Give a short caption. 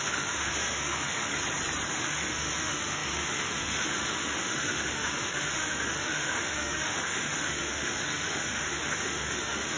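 Dal washing machine running steadily: an even machine drone from its motor-driven shaft, mixed with water rushing through the stainless steel trough and pouring out beneath it.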